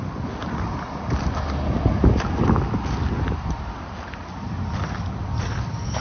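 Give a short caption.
Footsteps crunching on gravel, irregular steps over a steady low rumble.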